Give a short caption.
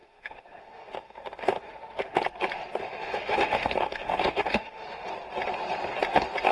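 Downhill mountain bike rolling fast over a dirt and rock track, tyres crunching and the bike clattering with frequent sharp knocks under a steady rushing noise.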